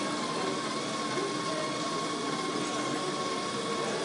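A steady high-pitched electric whine from the small motors of a conveyor sorting rig as its robotic arm lifts a block off the belt and swings it aside. It sits over an even background hum.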